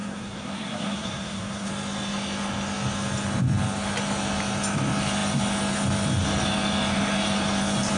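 A steady low hum that slowly grows louder, with a soft low thump about three and a half seconds in and a few fainter low sounds after it.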